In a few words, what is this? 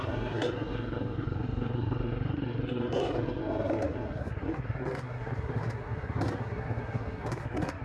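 motorcycle engine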